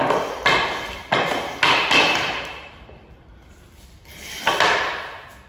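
Hockey stick strikes: a quick run of about five sharp clacks in the first two seconds, then a single louder hit about five seconds in. Each one rings on with echo in the bare, metal-roofed garage.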